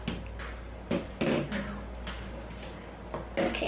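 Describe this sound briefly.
Plastic clicks and knocks as a clear plastic slime jar with a green lid is handled and tipped out onto a tabletop.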